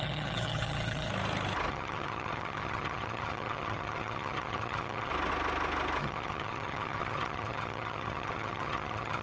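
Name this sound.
toy motor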